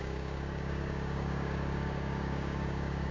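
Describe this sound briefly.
Small engine driving a table saw's large circular blade, running steadily as a santol wood board is ripped lengthwise into a plank.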